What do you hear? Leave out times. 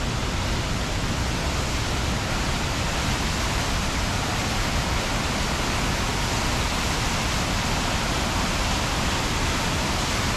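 Whitewater waterfall and rapids on a mountain river, a loud, steady rushing of falling water.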